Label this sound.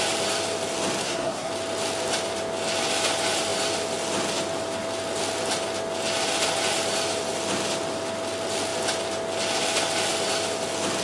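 breadcrumbs rustling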